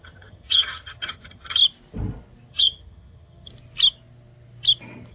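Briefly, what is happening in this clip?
Baby bird giving about a dozen short, high chirps while being hand-fed, some in quick pairs.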